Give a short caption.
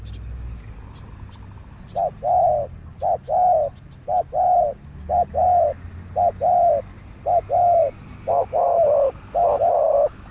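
Spotted doves cooing.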